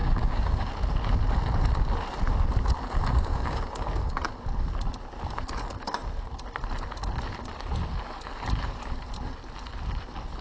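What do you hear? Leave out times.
Mountain bike riding along a gravel forest track: tyres rolling over gravel with scattered small clicks and rattles from the bike. Wind buffets the microphone throughout as a low rumble.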